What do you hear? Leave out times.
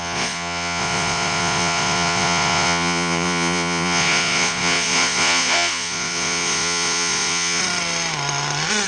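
HYPER 28 nitro RC engine idling with a few short revs that rise and fall, as its three-needle carburettor is tuned with a screwdriver.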